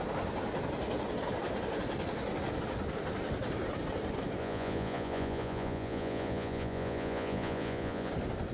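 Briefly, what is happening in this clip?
Steam-hauled passenger train running, heard from an open carriage window behind two BR Standard Class 9F locomotives: a steady mix of wheel and track noise, the engines working ahead, and wind noise, with no break or change.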